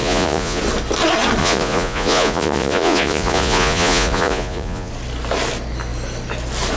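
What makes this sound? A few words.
zipper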